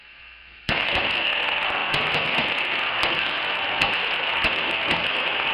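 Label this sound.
rifle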